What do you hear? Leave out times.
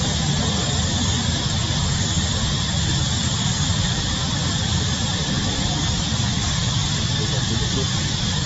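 Insects buzzing in a steady high-pitched chorus that wavers a little, over a low background rumble.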